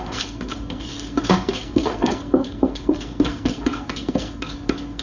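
Rinsed rice scraped by hand off a plastic plate into an Instant Pot's inner pot, with irregular light clicks and taps.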